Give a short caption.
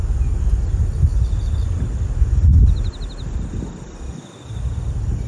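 Low rumble of wind buffeting the microphone in long gusts, with faint, repeated insect trills in the background.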